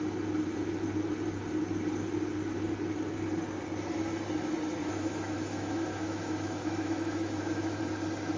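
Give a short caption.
Siemens front-loading washing machine running a wool 40° program: a steady motor and drum hum with a light wash of water noise.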